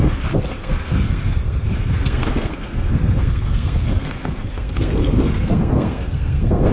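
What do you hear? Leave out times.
Wind buffeting the microphone on a mountain bike descending fast on dry dirt singletrack, with tyre noise and frequent short rattles and knocks from the bike over rough ground.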